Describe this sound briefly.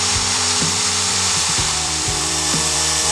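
Hand saw cutting wood with quick strokes.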